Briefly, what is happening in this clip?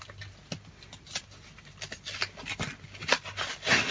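Trading-card triple-pack packaging being torn open by hand: scattered tearing, crinkling and scraping.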